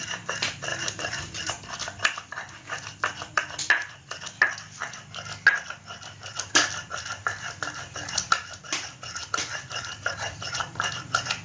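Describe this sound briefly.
A spice paste of shallots, garlic, ginger, candlenuts and pepper being ground by hand on a flat stone grinding slab with a hand-held grinding stone, the paste nearly smooth.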